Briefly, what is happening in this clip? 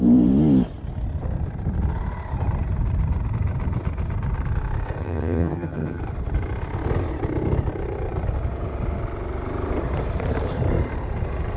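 Dirt bike engine running under constantly changing throttle, its note wavering up and down as the rider works along a steep trail.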